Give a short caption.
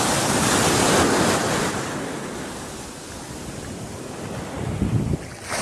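Small sea waves breaking and washing up the sandy shore close by, in swells.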